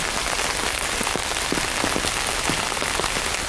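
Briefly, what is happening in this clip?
Rain falling steadily on the tent's fabric: an even hiss of many pattering drops.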